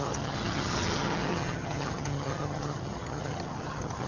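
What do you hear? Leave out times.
Wind rushing over a GoPro's microphone and road noise while a fixed-gear bike is ridden.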